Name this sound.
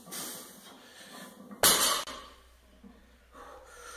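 barbell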